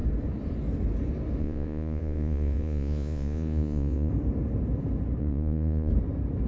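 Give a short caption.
A car driving at a steady speed, heard from inside the cabin: an even, low rumble of engine and road noise.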